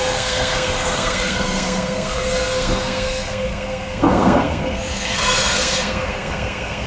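Steady construction-site noise, a mix of machinery hum and hiss, with a short knock about four seconds in and a brief hiss about a second later.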